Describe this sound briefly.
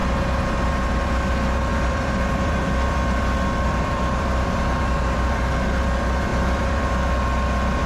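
A U650 tractor's diesel engine running steadily under load while pulling a seed planter, heard from inside the cab. Steady whining tones sit over the low engine drone.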